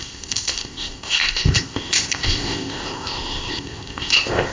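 Plastic water bottle being opened and handled: scattered small clicks and crackles from the cap twisting and the thin plastic flexing, with one sharper click near the end.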